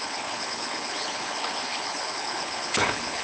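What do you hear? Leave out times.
Steady high-pitched chirring of insects.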